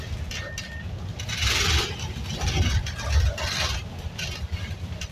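Low, steady rumble of a bus, with two short hisses about one and a half and three and a half seconds in.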